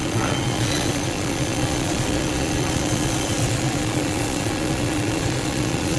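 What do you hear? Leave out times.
EMAG VL-3 inverted CNC lathe running under power.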